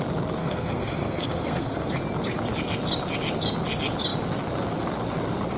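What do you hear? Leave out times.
Steady outdoor hiss with a continuous high-pitched insect buzz and scattered short chirps from small animals, insects or frogs.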